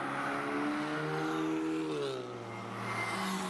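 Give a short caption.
Several cars driven hard one after another on a racetrack, their engines revving up and dropping back as they shift gears and lift for the corners. Engine notes overlap as one car fades and the next comes through, with tyre noise under them.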